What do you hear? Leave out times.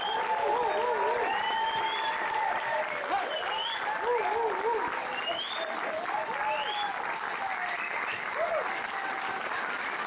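Applause from audience and performers, steady throughout, with cheers and whoops rising over the clapping.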